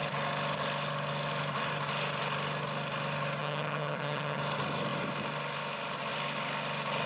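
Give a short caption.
A farm stock pulling tractor's diesel engine runs hard and steadily under load as it drags a weight-transfer sled, putting out black exhaust smoke.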